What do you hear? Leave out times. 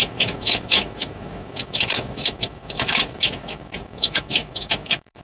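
Hedgehog crunching dry food pellets from a bowl.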